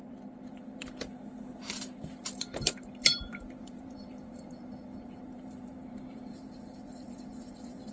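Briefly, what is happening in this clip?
Soft scratchy rubbing of a watercolour paintbrush working wet paint on a small paper dot card, in two stretches.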